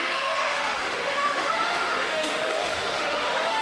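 Many voices shouting and calling at once around a taekwondo court, none of them clear speech, with a few soft thuds.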